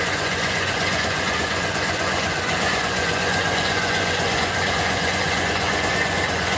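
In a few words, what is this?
car engine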